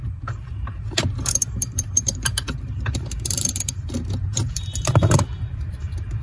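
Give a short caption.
Metal clicks and clinks of a hand tool working the 10 mm screw of a brake light switch loose under the dashboard, irregular and scattered.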